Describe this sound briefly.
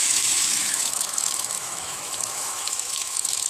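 Water spraying steadily from a handheld shower head fed by a portable propane tankless water heater, a continuous hiss.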